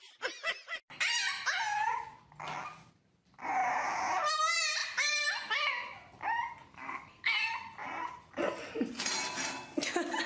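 Dogs whining and yipping in a string of short pitched cries that rise and fall, with a brief gap about three seconds in.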